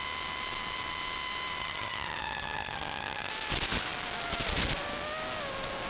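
FPV racing quadcopter's motors whining at a steady high pitch, the pitch sliding down about two seconds in and again near the end as the throttle eases off. Midway, two loud rough bursts of noise cut through, a short one and then a longer one.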